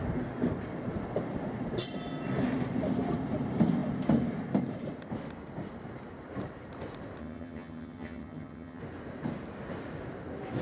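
Loaded oil tank wagons rolling slowly past, their wheels clicking over rail joints, with a brief high-pitched wheel squeal about one and a half seconds in.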